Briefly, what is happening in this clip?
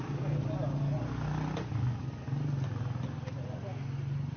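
Indistinct chatter from a group of people over a steady low hum, like a motor running nearby.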